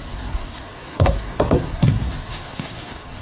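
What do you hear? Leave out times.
Wood being chopped.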